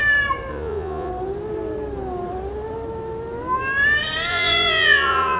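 Cats yowling in a fight standoff: long, drawn-out, wavering caterwauls that glide up and down in pitch, with overlapping calls. The yowling swells higher and louder about three and a half seconds in. This is the threat yowling of cats squaring off to fight.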